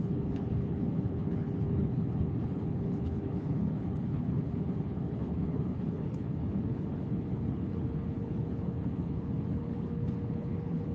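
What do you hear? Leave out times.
Airbus A319 cabin noise on approach, heard inside the cabin over the wing: a steady low rush of engines and airflow.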